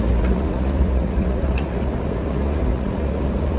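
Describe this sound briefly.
Loud, steady low rumbling noise.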